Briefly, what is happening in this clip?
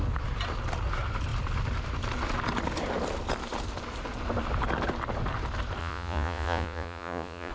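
Mountain bike being ridden on a dirt trail: wind buffeting the camera microphone, with tyre and trail rumble.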